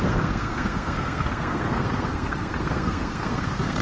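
Motorcycle running at steady road speed heard from on the bike, with wind buffeting the microphone in a constant low rumble. A faint steady whine sits above it.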